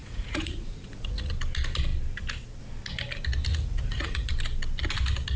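Typing on a computer keyboard: a run of quick, irregular key clicks starting about half a second in, over a faint low hum.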